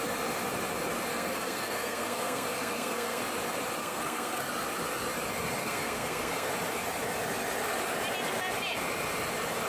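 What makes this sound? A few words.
hair dryer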